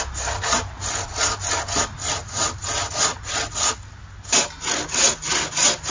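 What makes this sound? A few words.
handsaw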